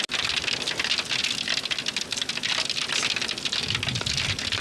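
Beer-battered fish deep-frying in a foil pan of hot oil: a steady, dense crackle and sizzle of oil bubbling around the pieces.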